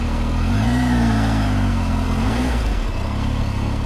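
Triumph Tiger 800's three-cylinder motorcycle engine at low speed. The revs rise about a second in, ease, rise briefly again, then drop back near the three-second mark to a steady low run.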